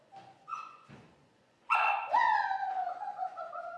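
A puppy gives a few short whimpers, then about two seconds in a loud bark that draws out into a long cry falling slowly in pitch. This is its bark alert at a person hidden in a crate.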